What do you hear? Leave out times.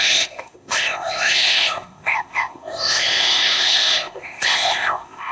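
A French bulldog screaming during a nail trim.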